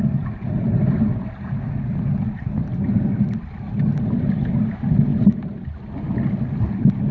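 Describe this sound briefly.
Muffled underwater noise from a submerged camera.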